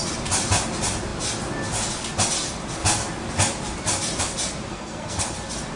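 Storm-surge surf and storm wind making a steady roar, broken by a string of irregular knocks and thuds.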